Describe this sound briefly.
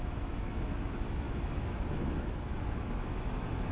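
2024 KTM 390 Duke's single-cylinder engine running at road speed, its note drifting slowly up and down under a heavy low rumble of wind and road noise.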